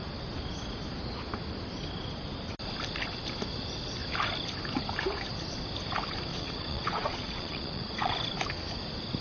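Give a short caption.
Steady high-pitched insect chorus.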